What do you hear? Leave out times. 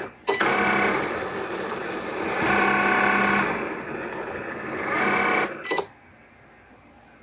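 Cricut cutting machine cutting glitter heat-transfer vinyl. Its motors whir in stretches with several steady tones as the blade carriage and rollers move.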